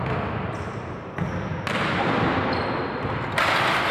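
Basketballs bouncing on a hardwood gym floor amid the echoing noise of a team practice. A louder rush of noise starts near the end.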